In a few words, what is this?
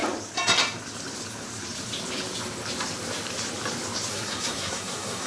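pots and spoon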